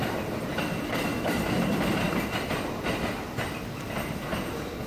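JR East E231 series 900 commuter train pulling away over the points, its wheels clacking over rail joints and crossings above a steady rolling rumble that slowly fades.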